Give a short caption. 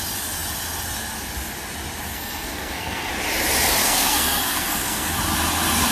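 Vehicles passing one after another.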